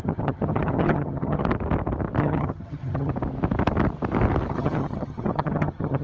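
Wind buffeting the microphone in irregular gusts over the noise of road traffic, with a brief low engine hum about three seconds in.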